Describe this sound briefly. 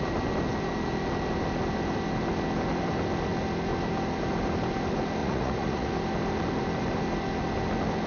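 Kawasaki Ninja 300 parallel-twin motorcycle riding steadily at road speed, its engine noise mixed with loud, even wind rush on the bike-mounted microphone. A thin, steady high tone runs through it.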